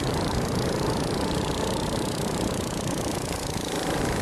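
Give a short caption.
On-board sound of a 270 cc four-stroke kart engine running at speed.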